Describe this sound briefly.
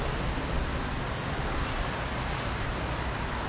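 Street traffic on a city avenue: vehicles passing.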